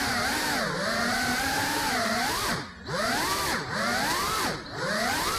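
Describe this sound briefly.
GEPRC Cinelog 35 ducted FPV cinewhoop drone flying: its four brushless motors and propellers whine, the pitch rising and falling constantly with the throttle.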